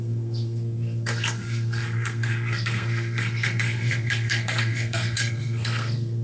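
Metal teaspoon clinking and ticking against a ceramic mug as coffee is stirred: a quick run of light ticks starting about a second in and stopping near the end, over a steady low hum.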